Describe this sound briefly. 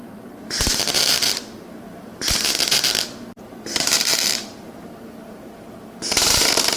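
MIG welding arc laying tack welds on a thin sheet-steel panel.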